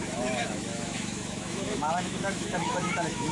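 Motorcycle engine idling steadily, with people talking nearby.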